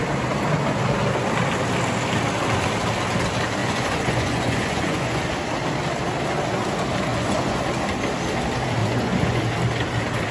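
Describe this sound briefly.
Three-rail O-gauge model trains running on the layout's track: a steady whir and rattle of wheels and motors.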